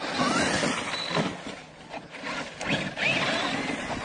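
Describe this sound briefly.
Electric RC cars' brushless motors whining and rising in pitch as they accelerate, a few times, over the hiss of tyres and running gear.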